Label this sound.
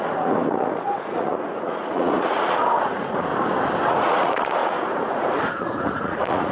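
wind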